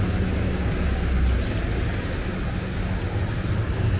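Street traffic: vehicle engines running, with a low hum that fades and returns over a steady rumble.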